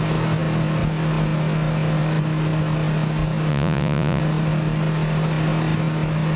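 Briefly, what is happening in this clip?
Lamborghini Aventador LP700-4's V12 running through an aftermarket Fi Exhaust system, held at a steady engine speed on a chassis dyno.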